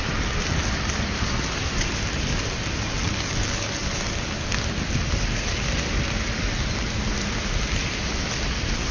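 Steady rain falling on a clear umbrella held over the camera, mixed with wind rumbling on the microphone and traffic on the wet road.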